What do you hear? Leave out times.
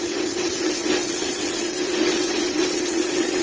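Wood lathe running with a steady hum while a hand-held turning tool cuts the spinning cherry-wood blank, a rough scraping cut that swells and fades as the tool moves.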